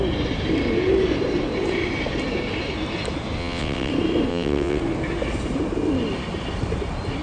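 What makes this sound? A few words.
pigeon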